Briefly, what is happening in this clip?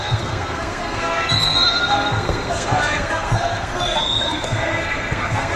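Busy wrestling-tournament hall: many voices shouting and talking, echoing in the large room, with a dozen or so short, high whistle blasts from referees scattered through. Frequent dull thumps from bodies and feet on the mats run underneath.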